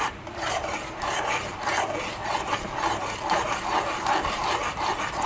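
A stirring spoon scraping and rubbing against a metal pot through thick custard as it cooks down and thickens. The sound cuts off abruptly just before the end.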